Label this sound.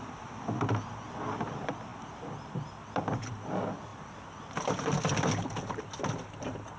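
kayak hull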